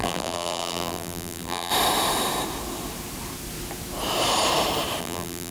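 A yoga instructor breathing deeply and audibly while holding a pose: three long breaths, the second following straight on from the first and the third after a short pause.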